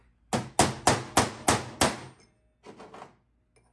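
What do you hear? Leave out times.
Hammer striking a punch set against a worn sun gear bushing from a 48RE automatic transmission, driving the bushing out.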